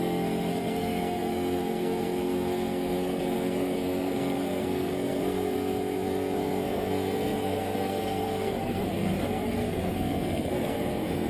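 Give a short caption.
VK Commodore sports sedan's racing engine heard from inside the cabin, pulling hard up through the gears.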